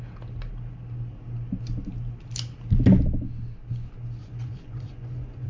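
Clicks and small handling noises of a Daiwa BG90 spinning reel being turned over and worked by hand during disassembly, with one louder knock a little over two and a half seconds in. A low steady hum sits underneath.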